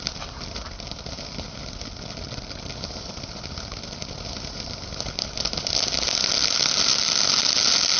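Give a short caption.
Consumer firework fountain burning.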